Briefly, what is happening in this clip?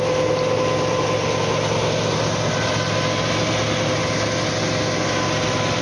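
Massey Ferguson 375 tractor's diesel engine running steadily under load, driving a PTO-powered wheat straw chopper that cuts stubble into chaff and blows it through its spout. A steady hum with a high whine on top, unchanging throughout.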